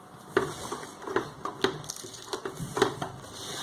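Hands handling the plastic-wrapped lid of a new Samsung top-loading washing machine: light knocks and clicks at irregular intervals, with a soft rustle near the end.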